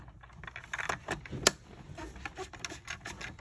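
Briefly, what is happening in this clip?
Handling noise of a Garmin LiveScope network cable and its threaded plastic plug being worked into a port on a plastic fish-finder mount: a rapid run of small clicks, rubs and scrapes.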